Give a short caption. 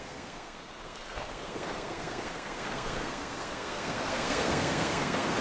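Ocean surf breaking and washing up a sandy beach.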